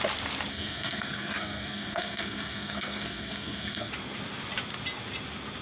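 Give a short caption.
Wood-burning tent stove giving scattered sharp crackles and pops.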